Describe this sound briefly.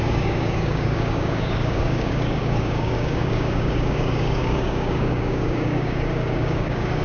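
Steady road traffic noise with a low, even engine hum.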